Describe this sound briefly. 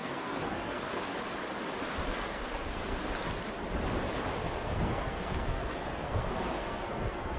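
Rushing white water of a river rapid, a steady loud hiss of moving water close around a kayak.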